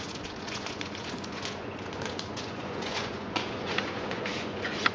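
Clear plastic bag and paper packaging rustling and crinkling as they are handled, with scattered light taps. A sharp click about five seconds in is the loudest sound.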